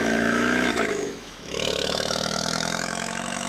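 Volkswagen Scirocco's engine and exhaust accelerating away, the note rising slightly, dipping briefly about a second in, then pulling again.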